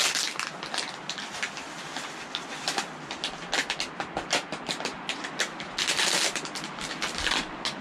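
Crinkling and rustling of a food packet being opened and emptied by hand, mixed with many small clicks and taps of camping cookware being handled. The loudest rustles come at the start and again about six seconds in.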